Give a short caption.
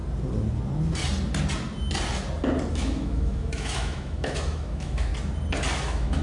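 Steel trowel scraping and spreading cement mortar across the back of a tile.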